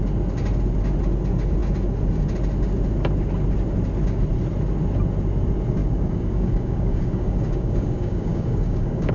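Steady low rumble inside a car's cabin as it drives slowly along a snow-covered road: engine and tyre noise, with a couple of faint ticks.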